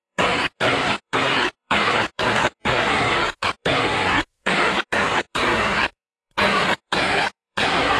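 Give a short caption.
Loud static hiss from a corrupted, garbled recording, chopped into irregular stretches by sudden dropouts to silence.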